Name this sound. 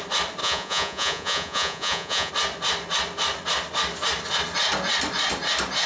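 power hammer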